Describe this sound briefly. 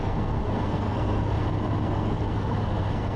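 Steady drone of a light aircraft's engine and propeller, heard inside the cabin, with a constant low hum over airflow noise.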